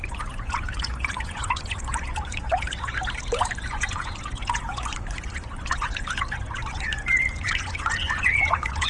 Hoheneiche, Ahrensfelde, Deutschland - river Wuhle, water flow, ambience
river Wuhle water flow near small bridge, ambience.
(SD702, AT BP4025)